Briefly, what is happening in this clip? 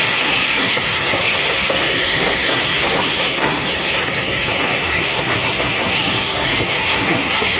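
Steam locomotives at a station platform.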